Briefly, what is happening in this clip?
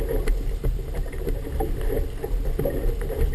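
Wind rumbling on the microphone and water slapping against the hull of a small boat on choppy water.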